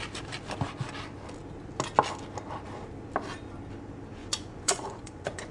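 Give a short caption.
Large kitchen knife chopping and sawing through crispy grilled pork rashers on a wooden chopping board: irregular knocks of the blade on the board, with short rasping cuts and bursts of quick chops.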